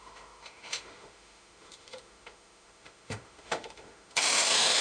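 A few light metallic clicks and taps of hand tools on the engine. About four seconds in, a power tool runs for about a second with a rising whine, backing out one of the water pump bolts.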